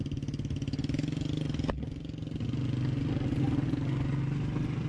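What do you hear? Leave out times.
Motorcycle engine running under way, a steady mid-pitched engine note.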